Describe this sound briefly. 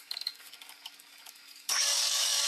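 Workshop handling noise of light clicks and taps.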